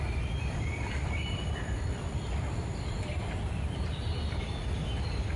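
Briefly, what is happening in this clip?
Outdoor garden ambience: a steady high insect drone with short bird chirps scattered through it, over a low rumble.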